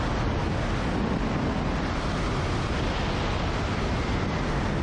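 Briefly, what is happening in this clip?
Loud, steady wind rush buffeting the microphone of a person hanging on a line beneath a helicopter in flight, with the helicopter's rotor and engine noise blended into it.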